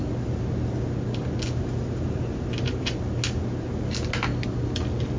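Light metallic clicks of Abloy Disklock discs and spacers being worked out of the brass lock core and set down in a parts tray: a dozen or so sharp ticks, scattered and bunched toward the second half, over a steady low hum.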